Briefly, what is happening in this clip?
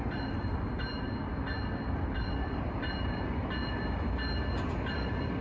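Amtrak passenger train with a diesel locomotive approaching and rolling into the station: a low rumble that builds as it nears.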